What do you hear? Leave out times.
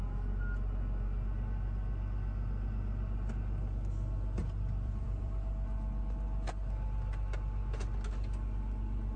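Large diesel engine of heavy work equipment running steadily at idle.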